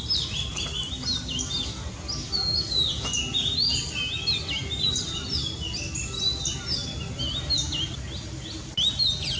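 Many small birds chirping, with short overlapping calls running on without a break and a few louder calls near the end, over a steady low rumble.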